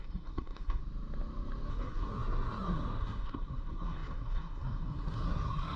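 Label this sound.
ATV engine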